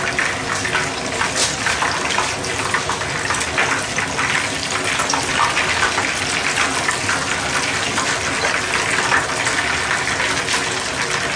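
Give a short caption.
Shrimp tempura deep-frying in a frying pan of hot oil: steady sizzling with a constant crackle of small pops.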